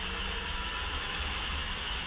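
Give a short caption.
Wind buffeting and road noise on an exterior camera mounted beside the front wheel of a Renault Mégane RS driven at speed on track. Under the steady, heavy low rumble the engine is faintly heard rising and falling in pitch.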